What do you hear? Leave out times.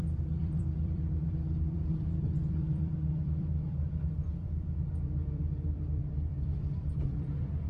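Scania L94UB bus's nine-litre five-cylinder diesel engine and ZF ecomat automatic gearbox heard from inside the cabin while driving: a loud, low, steady drone whose note changes several times as the bus speeds up and the gearbox shifts.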